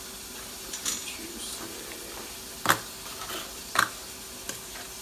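A fork tapping and scraping in a disposable aluminium foil baking pan as thick brownie batter is pushed around and spread: a few sharp ticks, the two loudest about three and four seconds in.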